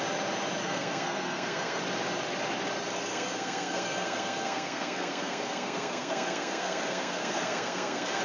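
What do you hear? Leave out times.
Godwin CD500M Dri-Prime diesel-driven pump set running steadily: a loud, even engine and pump sound with a few steady tones, holding constant throughout.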